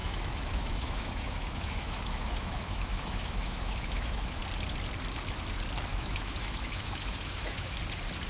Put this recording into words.
indischer Brunnen im Engelbecken, ehemals Luisenstädtischer Kanal. Der Luisenstädtische Kanal ist ein historischer innerstädtischer Kanal in der Berliner Luisenstadt, der die Spree mit dem Landwehrkanal verband. Er wurde 1852 eröffnet und verlief durch die heutigen Ortsteile Kreuzberg und Mitte. 1926 wurde der Kanal teilweise zugeschüttet und in eine Gartenanlage umgestaltet. Mit dem Mauerbau im Jahr 1961 verlief bis 1989 entlang des nördlichen Teils des Kanals die Grenze zwischen Ost- und West-Berlin. Seit 1991 wird die seit dem Zweiten Weltkrieg zerstörte Gartenanlage abschnittsweise rekonstruiert. indian fountain at Engelbecken, former Louisenstadt canal